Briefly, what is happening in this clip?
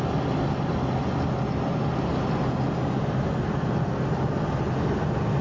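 Steady engine and tyre noise of a moving car, heard from inside the cabin.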